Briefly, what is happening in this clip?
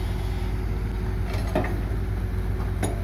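Six-wheel tipper lorry's diesel engine running steadily, with several sharp knocks and clanks scattered through.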